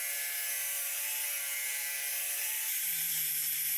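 Handheld angle grinder with an abrasive cut-off wheel cutting through a cast iron plate: a steady motor whine over a loud hiss of the wheel on the metal, the tone shifting slightly about three seconds in.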